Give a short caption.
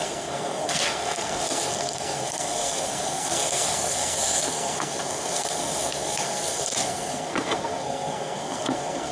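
Homemade electro-polishing wand sizzling and crackling against a rusty steel hammer head as current passes through the electrolyte, stripping the surface rust. The hiss is steady.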